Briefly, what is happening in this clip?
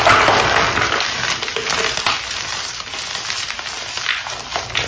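Glitter-coated gym chalk blocks being crushed and crumbled by hand, in loud crunching, crackling bursts.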